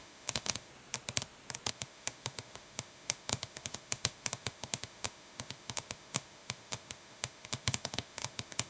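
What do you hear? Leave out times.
Long natural fingernails tapping fast but lightly on the plastic lid of an Urban Decay Naked Smoky eyeshadow palette, in quick runs of sharp clicks, mixed with short, light scratches.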